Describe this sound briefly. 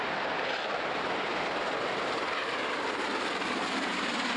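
Two GWR 4-6-0 steam locomotives, Hall-class 4965 Rood Ashton Hall and Castle-class 5043 Earl of Mount Edgcumbe, working a train toward the listener.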